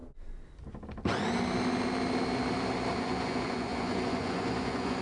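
Small electric food processor (a mini chopper bowl with its motor unit on top) switching on about a second in, spinning up quickly and then running steadily as it purées a thick roasted-eggplant mixture.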